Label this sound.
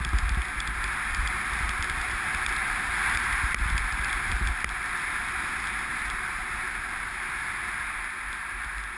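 skis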